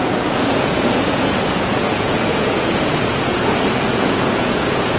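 Steady rushing noise of the room ambience around an aquarium tank, even throughout with no distinct events.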